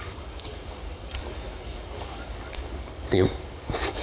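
A quiet pause with a few faint, sharp clicks spread across it. Near the end comes one brief, louder sound from a person's voice.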